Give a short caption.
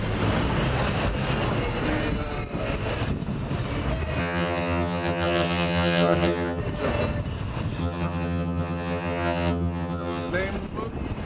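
Steady low rumble of passing street traffic, with faint voices now and then.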